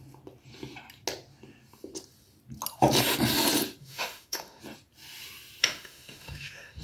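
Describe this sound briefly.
A man chewing food with his mouth closed and eating from a spoon.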